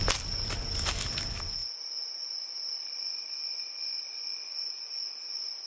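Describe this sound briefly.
A steady, high-pitched insect chorus trills without a break.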